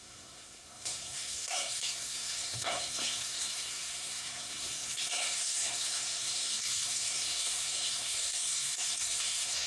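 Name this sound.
frying pan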